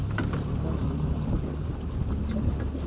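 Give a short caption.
A boat motor running steadily at trolling speed under wind noise on the microphone, with a few light clicks.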